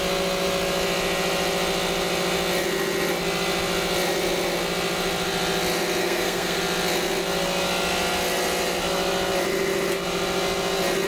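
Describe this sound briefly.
Diesel pump test bench running a Bosch injection pump at a steady speed: a loud, even mechanical hum with a few steady tones.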